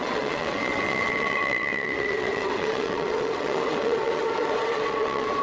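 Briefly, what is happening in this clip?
Loaded double-stack container well cars of a BNSF freight train rolling past steadily on a curve. High wheel-squeal tones come and go, wavering in pitch, over the constant rumble of the wheels on the rails.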